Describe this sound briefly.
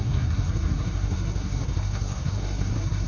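1963 Chevrolet pickup's engine idling steadily, with an even, unchanging low rumble.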